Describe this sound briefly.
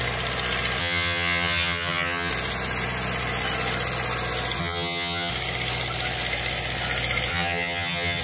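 Digitrac PP51i tractor's diesel engine running steadily under load while it pulls a double set of disc harrows through the soil.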